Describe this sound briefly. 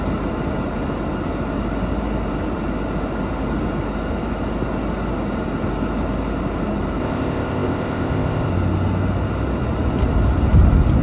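In-cabin sound of a 1989 Mercedes-Benz 560 SEL's V8.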